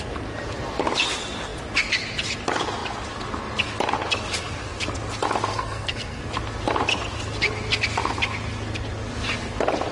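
Tennis rally on a hard court: racket strikes and ball bounces, the loudest hits coming about every one and a half seconds.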